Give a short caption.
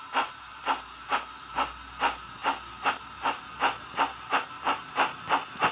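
Steam-locomotive exhaust from a Wheeltappers DCC sound decoder in a Bachmann J11 model, played through the model's small speaker.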